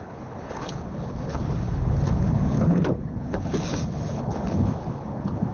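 Vauxhall Zafira tailgate being opened: a few clicks and knocks from the latch and lid, the loudest about two and a half seconds in.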